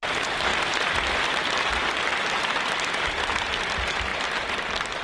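Audience applauding: dense, steady clapping that cuts in abruptly and thins a little near the end.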